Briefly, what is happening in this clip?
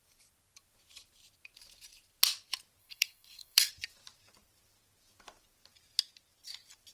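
Hands taking apart a plastic USB wall socket: sharp clicks and snaps as the plastic faceplate is pried off.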